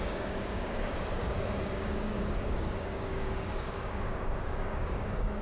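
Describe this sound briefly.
Airbus A380-861's four Engine Alliance GP7200 turbofans at taxi power as the jet rolls slowly past.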